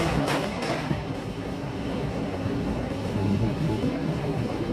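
Roller coaster train rolling along its track, its wheels giving a steady rumble with a few short, sharp sounds in the first second.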